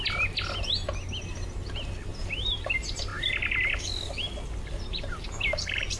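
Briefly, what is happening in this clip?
Birds chirping in several bouts of quick repeated notes, over a steady low hum.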